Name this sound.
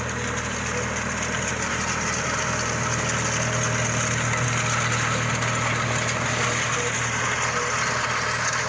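tractor engine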